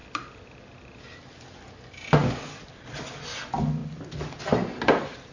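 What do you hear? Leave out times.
Raw soap batter poured from a large stainless steel stock pot into white plastic buckets, with scattered sharp knocks as the buckets and pot are handled and set down on a stainless steel table.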